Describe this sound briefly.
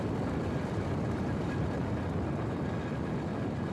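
An 80cc Bullet Train bicycle engine drives a Schwinn Stingray under way, heavily covered by wind and road noise on the handlebar-mounted phone.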